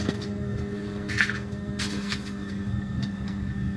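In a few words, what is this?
knocks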